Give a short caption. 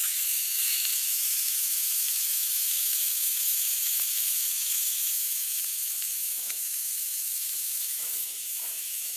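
Beef steak sizzling in oil in a square cast iron skillet over a charcoal grill: a steady hiss.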